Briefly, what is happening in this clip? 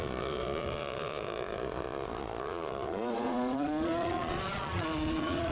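Motorcycle engine running on the move, with wind rush on the microphone.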